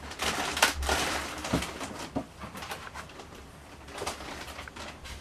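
Thin plastic bag rustling and crinkling in irregular bursts as a foam model-jet fuselage is pulled out of it and handled, loudest around half a second in.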